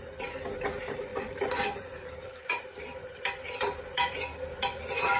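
A steel spoon stirring and scraping onion-tomato masala frying in an aluminium pressure cooker, over a soft sizzle, with several sharp clinks of the spoon against the pot's metal sides.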